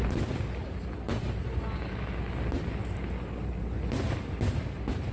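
Aerial fireworks bursting in a show: about seven sharp bangs at uneven intervals over a steady low rumble.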